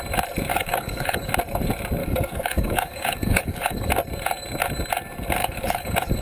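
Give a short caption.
Wind buffeting a handlebar-mounted camera's microphone as a trail-a-bike rolls along, with a steady rattle of road vibration through the bike.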